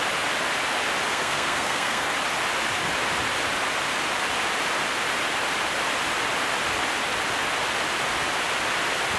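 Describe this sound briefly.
Steady rushing of water pouring through a canal lock, an even hiss-like wash with no changes.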